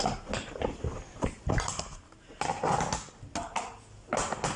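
Irregular small clicks and taps of plastic makeup items being handled and rummaged through in a zippered makeup bag.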